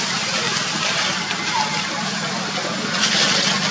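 Steady outdoor background hiss with a faint low hum, broken about two and a half seconds in by two brief bursts of hissy noise.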